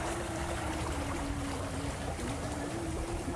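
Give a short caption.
Water trickling steadily, with a faint steady hum underneath that wavers slightly in pitch.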